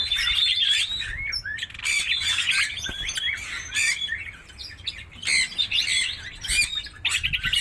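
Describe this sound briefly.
Red-rumped parrots chattering in a cage.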